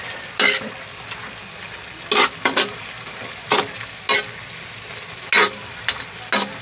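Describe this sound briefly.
Pork and string beans sizzling in a wok while a spatula stirs them.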